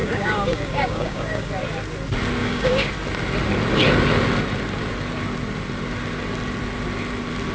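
Old mono film soundtrack: indistinct voices in the first couple of seconds, then a single steady low tone held for about five seconds, all over a constant hiss and low rumble.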